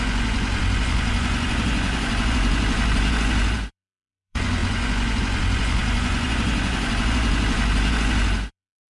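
Recorded engine sound of a motor idling steadily, played in two stretches of about four seconds each. Each stretch starts and cuts off abruptly, with about half a second of dead silence between them.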